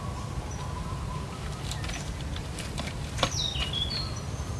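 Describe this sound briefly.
Outdoor ambience: a few short bird chirps over a steady low rumble, with scattered small clicks and rustles from the thatch roof being handled.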